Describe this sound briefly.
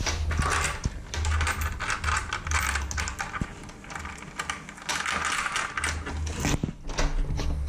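A front door being unlocked from inside: repeated clicks and rattles of its brass security fittings and lock, mixed with close rubbing and knocking from a handheld camera.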